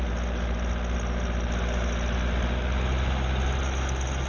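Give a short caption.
New Holland L85 tractor's turbo diesel engine running steadily under load while driving a PTO-powered two-stage snowblower through wet snow, with a steady high whine above the engine.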